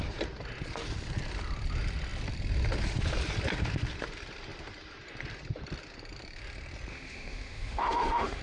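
Mountain bike rolling along a forest trail: a steady low rumble of tyres and wind with sharp clicks and rattles from the bike. A brief loud call sounds near the end.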